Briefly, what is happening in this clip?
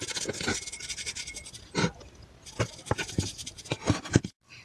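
Stiff bristle brush scrubbing grime off the metal parts of a disassembled air rifle: a quiet, scratchy rasping with frequent sharp clicks and knocks of metal parts against the bench.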